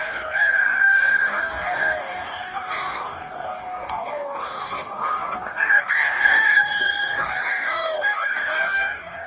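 A flock of chickens clucking, with roosters crowing, many calls overlapping throughout.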